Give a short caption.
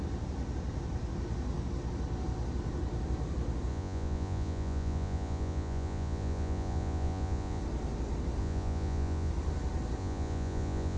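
GEU-20 diesel-electric locomotive running steadily as it pulls its coaches away from the platform, a continuous low drone.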